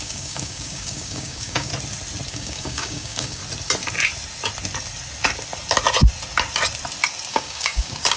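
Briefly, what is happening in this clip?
Onions, ginger and green chillies sizzling in oil in a clay pot while a spatula stirs and scrapes, with frequent sharp clicks of the utensil against the pot.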